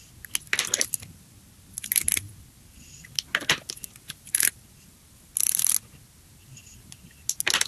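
Lipstick tubes and lip crayons clicking and knocking against a wooden tabletop and each other as they are set down and lined up: quiet, separate clicks, with a short scrape about five and a half seconds in.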